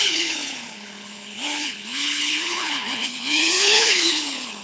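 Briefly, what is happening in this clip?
Traxxas T-Maxx 3.3 RC truck's small two-stroke nitro engine running while the truck is driven, its pitch rising and falling in quick throttle blips over a steady idle.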